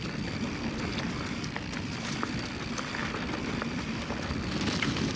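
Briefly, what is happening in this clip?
Mountain bike riding fast down a dirt singletrack: steady wind rush on the microphone and tyre noise on dirt, with scattered clicks and rattles from the bike over bumps.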